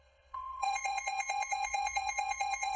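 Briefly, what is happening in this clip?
NOAA weather radio alert on a Midland S.A.M.E. weather radio.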